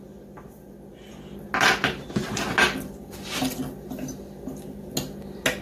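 Metal fork clinking and scraping against the cooking pot of a slow cooker as oxtails are pulled off the bone: a cluster of sharp clinks about two seconds in and two more near the end, over a faint steady low hum.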